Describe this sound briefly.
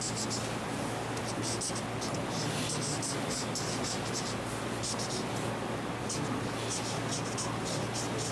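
Felt-tip marker scratching faintly across paper in many short strokes while Chinese characters are written, over a low steady hum.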